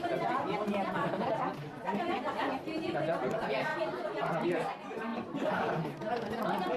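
Chatter of several students' voices talking over one another in a classroom, none of it clear speech.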